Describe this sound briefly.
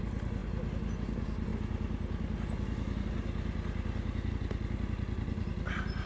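2019 Polaris Sportsman XP 1000 ATV's twin-cylinder engine running on the trail, its pitch rising and falling with the throttle.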